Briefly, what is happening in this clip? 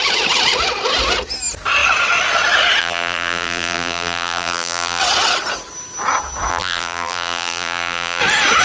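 Electric motors and geared drivetrains of 1/10-scale RC crawler trucks whining and squealing as they crawl over creek rocks, broken by a few short gaps.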